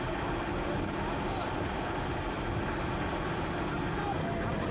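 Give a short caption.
Steady low rumble of armoured military vehicles driving on a road.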